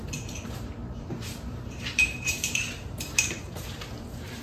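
Metal spoon clinking against a small glass jar of chile-oil salsa: a few light clinks between about two and three and a half seconds in, one ringing briefly.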